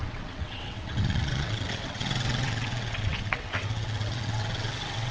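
A motor vehicle engine running with a steady low hum, coming in about a second in, over a low background rumble.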